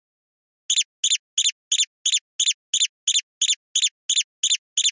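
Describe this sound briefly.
Mouse squeaking.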